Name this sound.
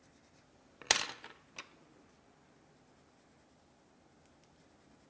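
colored pencil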